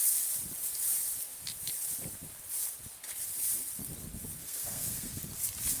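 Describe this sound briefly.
Footsteps swishing through tall dry grass, with irregular rustling of grass and clothing and occasional low rumbles.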